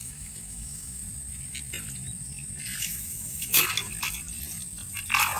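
A hooked fish splashing in a small weedy pond as it is hauled in on a bamboo pole's line. There are a few sharp splashes and rustles, one about three and a half seconds in and a louder one near the end, over a steady high-pitched insect drone.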